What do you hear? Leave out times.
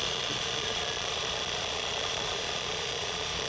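Taiwan Railway EMU500-series electric multiple unit standing with a steady electrical hum and high whine.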